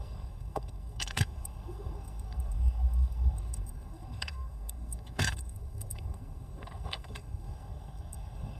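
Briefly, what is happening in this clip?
A utility knife blade cutting and scraping the plastic sheath of a white cable, with small sharp snaps and light handling rustle.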